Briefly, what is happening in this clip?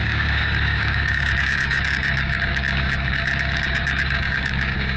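Motorcycle engine running steadily under way, heard from a camera mounted on the bike, with a constant rush of noise over it.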